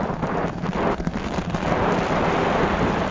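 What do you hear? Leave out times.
Starship Super Heavy booster's Raptor engines at full thrust during ascent.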